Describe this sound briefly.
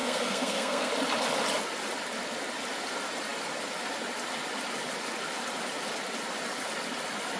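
Shallow rocky stream running over stones: a steady rush of water.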